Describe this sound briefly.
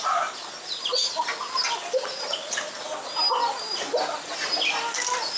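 Birds calling in a busy mix of many short chirps and clucks.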